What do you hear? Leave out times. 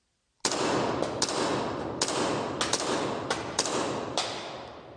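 A loud burst of crackling hiss with about a dozen sharp pops.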